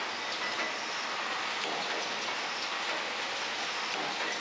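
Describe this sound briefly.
Automatic clothes-peg assembly machine running: its vibratory bowl feeders and assembly station make a steady, dense clatter of small peg parts, full of rapid irregular clicks.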